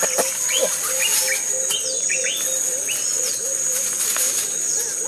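Outdoor insect drone, a steady high-pitched hum like crickets or cicadas, with birds chirping here and there and a low note repeated about three times a second through the middle. A few dry crackles at the start as dry grass is handled.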